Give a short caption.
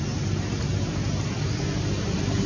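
Steady low engine hum, as of a motor vehicle running somewhere off-picture.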